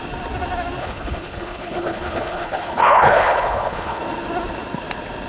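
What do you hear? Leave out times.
Mosquito whining near the microphone.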